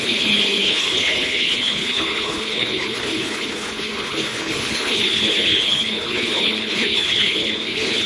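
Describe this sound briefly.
Electric angle grinder with a sanding disc running continuously and sanding coconut wood, its high whine dipping and rising in pitch over and over as the disc is pressed into the wood and eased off.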